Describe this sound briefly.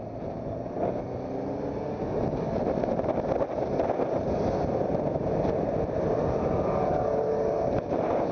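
Motorcycle engine accelerating under heavy wind noise on the microphone.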